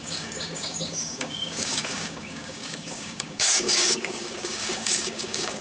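A gloved hand handles an engine's oil filler cap, with faint squeaks and rubbing. About three and a half seconds in comes a short, loud rush of noise, then a weaker one.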